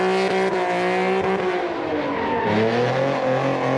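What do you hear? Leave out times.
A car engine revving hard while the car does donuts.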